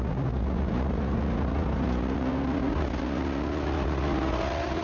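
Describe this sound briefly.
Katech-built V8 of a C6 Corvette Z06 race car at full race pace, heard from inside the car.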